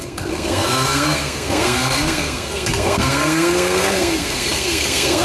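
Chainsaw engine running while sawing into a coconut tree, revving up and falling back about five times so its pitch swings up and down. There is a short sharp knock about two and a half seconds in.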